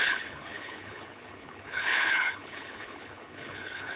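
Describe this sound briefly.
A man's short, sharp breaths or gasps.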